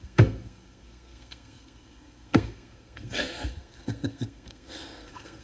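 A stack of trading cards knocks sharply on the tabletop about half a second in and again about two and a half seconds in. Then come the rustle of cards sliding against each other and a few quick flicks as they are thumbed through by hand.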